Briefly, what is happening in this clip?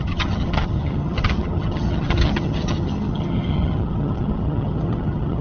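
Steady low hum of a running car heard from inside the cabin.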